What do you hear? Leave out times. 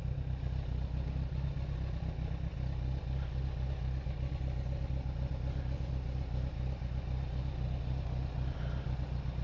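Motorcycle engine idling and running at walking pace, a steady low beat with no revving.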